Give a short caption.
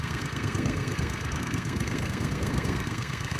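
A vehicle engine idling steadily throughout. Over it, several short spells of scratching and rustling as dry soil is sifted and worked by hand over a trap bed.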